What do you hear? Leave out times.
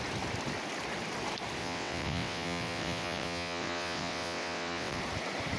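Shallow river running over stones and through riffles, a steady rushing of water.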